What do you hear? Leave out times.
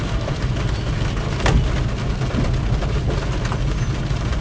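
Car driving on a wet road in rain: a steady low rumble of engine and tyres with a hiss of spray. A few short knocks come through.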